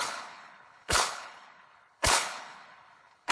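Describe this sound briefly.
Walther P22Q .22 LR pistol firing 37-grain Winchester Silvertip rounds.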